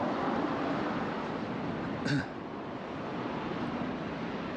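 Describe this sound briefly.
Steady rushing noise of city road traffic passing.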